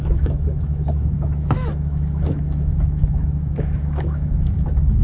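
A bass boat afloat with a steady low hum and light, irregular knocks of water against the hull.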